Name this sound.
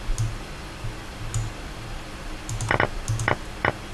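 computer mouse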